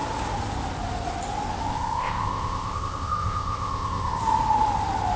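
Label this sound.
siren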